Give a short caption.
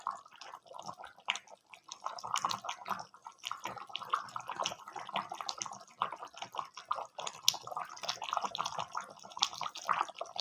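Chicken curry simmering in a pan, the gravy bubbling with a steady stream of small, irregular pops.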